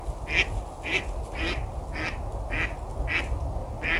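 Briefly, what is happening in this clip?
A bird calling faintly and repeatedly.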